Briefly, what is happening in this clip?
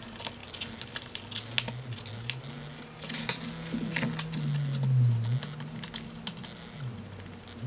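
Irregular small clicks and taps of hands handling thread and tools on a wooden desktop, over a steady low hum.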